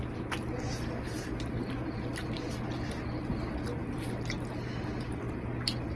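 Fingers squishing and mixing rice with curry gravy on a plate: soft wet squelches with scattered small clicks, over a low steady hum.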